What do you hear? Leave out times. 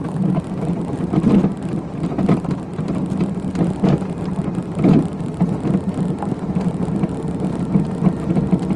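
Electric-converted Renault 9 driving over a rough dirt road: a steady rumble of tyres and road with occasional sharp knocks from the car's noisy suspension, and no engine sound.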